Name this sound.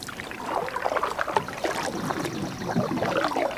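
canoe paddle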